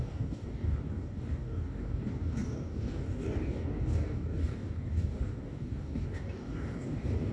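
Double-stack intermodal freight train rolling past, its loaded well cars' wheels making a steady low rumble on the rails.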